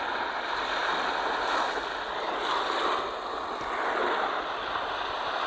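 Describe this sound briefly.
Waves washing in on a beach.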